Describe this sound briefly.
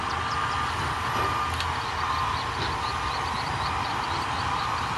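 Heavy earthmoving machinery running steadily: Shantui crawler bulldozer engines and tracks working with dump trucks nearby, with a few sharp knocks.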